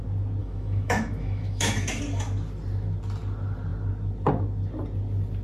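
A handful of light, irregularly spaced clicks and knocks, like small household objects being handled and set down, over a steady low hum.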